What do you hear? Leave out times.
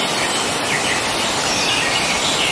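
A chorus of tropical forest birds chirping and singing in many short, overlapping calls over a steady background hiss.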